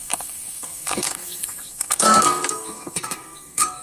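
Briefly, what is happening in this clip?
Corn kernels sizzling and crackling in a hot black iron wok as they are stirred, with a steady high hiss.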